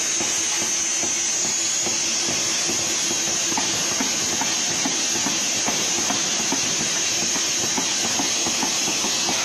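Pneumatic forging power hammer running and striking hot steel in its ball die, a rapid, steady run of blows over a constant loud hiss and hum from the machine.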